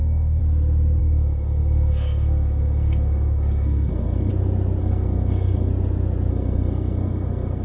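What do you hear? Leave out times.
A car being driven, heard from inside its boot: a loud, steady low rumble of engine and road, with a few sharp knocks and rattles.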